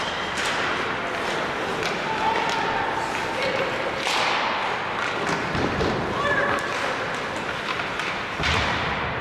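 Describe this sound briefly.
Ice hockey play in an arena: repeated sharp knocks and thuds of puck and sticks hitting the boards and each other, with distant players' shouts.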